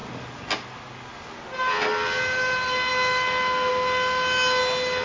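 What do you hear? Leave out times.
Two sharp knocks.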